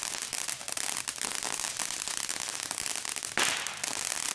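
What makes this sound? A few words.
sparkler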